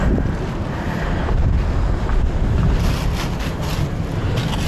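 Wind buffeting the microphone over the wash of the sea, a rough, uneven rumble. From about three seconds in, a run of short scuffs and rustles sounds above it.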